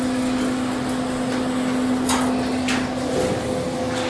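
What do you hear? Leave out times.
Kone EcoDisc traction elevator travelling, heard from inside the car.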